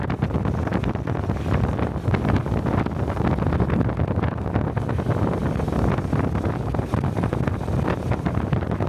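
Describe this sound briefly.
Honda 125 cc Cub motorcycle's single-cylinder four-stroke engine running steadily while riding, with wind rushing over a helmet-mounted microphone.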